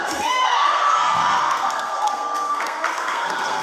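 A large crowd of spectators, many of them children, cheering and shouting at an acrobat's leap. One high voice rises about half a second in and holds a long shout for nearly two seconds.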